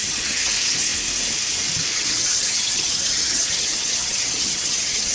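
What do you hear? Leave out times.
Kitchen faucet running steadily, its stream splashing over hair and hands into a stainless steel sink as the hair is rinsed by hand.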